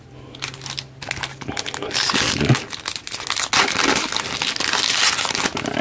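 Foil wrapper of a Pokémon TCG Unbroken Bonds booster pack crinkling and tearing as it is handled and ripped open by hand, starting about one and a half seconds in.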